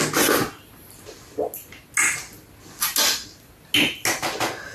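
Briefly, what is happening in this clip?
Close-up eating sounds of fufu and ogbono soup eaten by hand: a string of short, wet mouth noises and smacks at irregular intervals.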